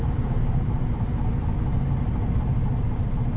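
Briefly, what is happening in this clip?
Inside an Ikarus EAG E94 city bus on the move: the engine drones under a steady low rumble and road noise.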